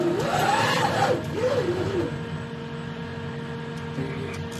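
CNC lathe's axis drive motors whining as the carriage and cross-slide are jogged toward the tool touch-off arm. The pitch rises and falls twice in the first two seconds as the moves speed up and slow down, over a steady machine hum.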